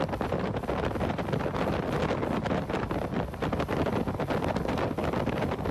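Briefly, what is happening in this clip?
Wind rushing over the microphone of a moving motorbike, with the bike's engine and road noise rumbling underneath.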